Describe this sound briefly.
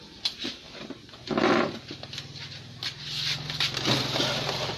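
Clicks, knocks and clatter of a CRT television's plastic cabinet and metal-shielded chassis being handled while it is put back together.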